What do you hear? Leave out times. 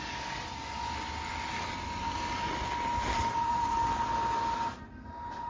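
Electric drive of a Tamiya Scania 6x4 radio-controlled truck running as it ploughs snow.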